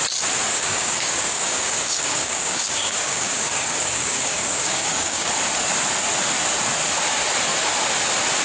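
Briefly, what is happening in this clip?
A few sharp cutting clicks.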